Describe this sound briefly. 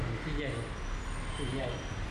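Steady low rumble of road traffic.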